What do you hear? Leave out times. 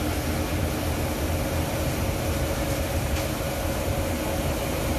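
Volvo B9TL double-decker bus under way, its six-cylinder diesel running steadily with a deep hum and a couple of steady higher drivetrain tones over road noise, heard inside on the upper deck.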